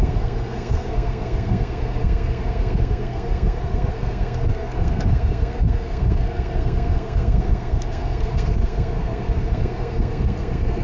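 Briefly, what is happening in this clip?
Steady low rumble with a constant hum above it, from running machinery.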